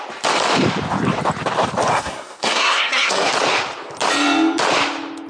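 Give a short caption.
Rapid close-range pistol fire from a CZ Shadow 2 competition pistol, shots coming in quick pairs and strings. Steel targets ring after hits.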